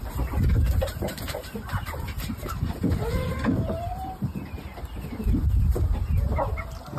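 Shamo chickens giving short clucks and calls, one a rising call about three and a half seconds in.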